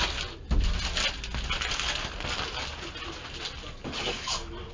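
Plastic wrapping and a yellow envelope rustled and handled on a tabletop, with a soft thump about half a second in.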